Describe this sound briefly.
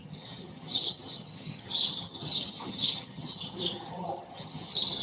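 Small birds chirping in a fast, busy chatter of high, short calls that goes on without a break.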